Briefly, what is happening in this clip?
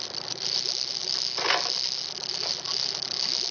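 Steady high-pitched drone of insects from the bush, over a low steady engine hum.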